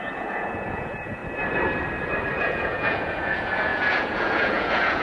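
Mitsubishi F-2 fighter's single F110 turbofan on a gear-down approach, a jet whine with high tones that slide slowly lower over a rushing roar that grows louder as the jet comes closer. The engine is throttled back for a simulated engine-out landing approach.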